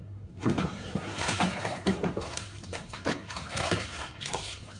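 Bathtub water splashing and sloshing: a sudden splash about half a second in, then repeated splashes for several seconds, over a low steady hum.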